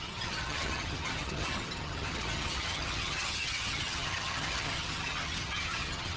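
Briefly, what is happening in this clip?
Hitachi ZX210 demolition excavator working: its diesel engine runs steadily under load, with the continuous crunching and clatter of masonry and debris as the demolition tool tears at the building.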